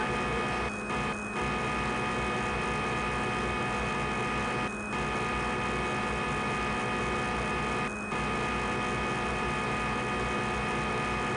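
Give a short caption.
Simulated CNC lathe machining sound played by the Swansoft SSCNC simulator as the turning program cuts.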